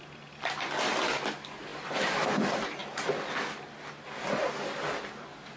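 Rustling and handling noises in a few bursts of about a second each: a plastic pack of baby wipes being put down and items being rummaged out of a bag.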